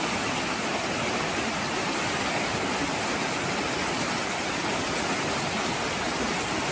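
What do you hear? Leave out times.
Fast river water rushing over rocks.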